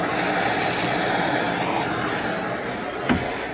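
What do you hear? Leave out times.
Handheld gas blowtorch flame hissing steadily as it sears a beef roast in a cast-iron skillet.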